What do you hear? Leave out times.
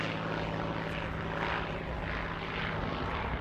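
Yakovlev Yak-3 fighter's piston engine and propeller at full power climbing away after take-off.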